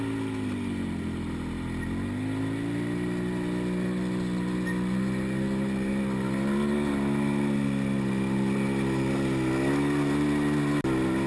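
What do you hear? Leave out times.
ATV engine running at low speed while crawling a rough trail.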